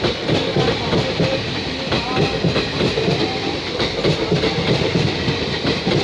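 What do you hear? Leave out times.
Wheels of a passing Indian Railways express's passenger coaches running close alongside, clacking over the rail joints in repeated groups.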